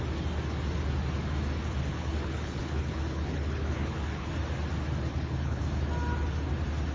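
Steady, low engine rumble of heavy machinery running at a constant speed, with no let-up or change in pitch.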